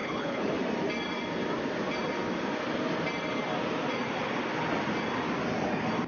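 Narrow-gauge passenger train rolling along the track, heard from aboard a coach: a steady rumble with a short ringing click about once a second from the wheels. About six seconds in, the sound drops suddenly to a quieter level.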